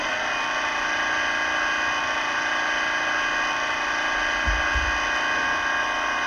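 Sound decoder of a Roco H0 model of a DB class 218 diesel locomotive playing its air-compressor sound (function F9) through the model's small loudspeaker: a steady buzz, starting to fade near the end.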